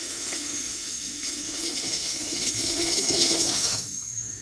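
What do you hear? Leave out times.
Water poured in a steady stream into a bubbling pan of mutton korma.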